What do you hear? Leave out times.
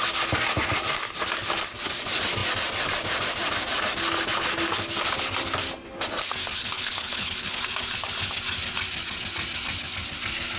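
Hand sanding of a Yamaha FZR fairing with fine 400-grit sticky-back sandpaper on a round hand pad: a steady scratchy scrubbing with a few brief pauses. It is the final fine sanding that gives the surface a tooth for primer.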